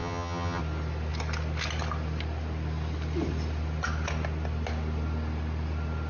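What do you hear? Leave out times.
Scattered metallic clicks and clinks of hand tools being worked at a tractor's engine oil filter, over a steady low hum.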